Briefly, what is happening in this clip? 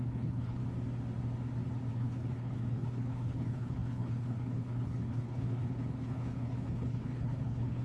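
A steady low hum throughout.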